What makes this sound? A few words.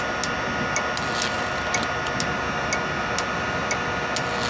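ticking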